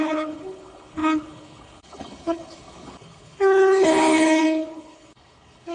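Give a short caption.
Short blasts of British passenger trains' two-tone warning horns, high and low notes in turn, one clip after another with abrupt cuts between them.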